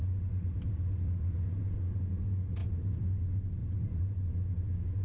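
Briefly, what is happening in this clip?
A 2008 Porsche Cayman S's 3.4-litre flat-six and road noise heard from inside the cabin while driving: a steady low drone.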